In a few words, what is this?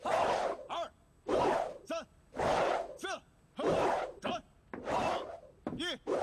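group shouting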